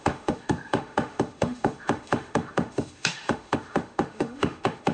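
A glass cup pounding mastic tears inside a plastic bag on the counter, a fast even run of knocks at about four a second, crushing the resin to powder.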